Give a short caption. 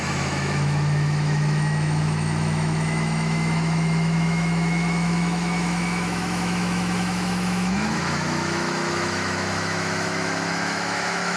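Chevrolet Silverado pickup's engine making a pull on a chassis dyno.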